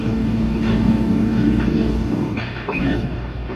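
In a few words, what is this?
laser cutter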